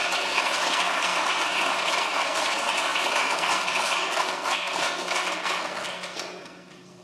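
Audience applauding, dense clapping that dies away about five and a half to six and a half seconds in.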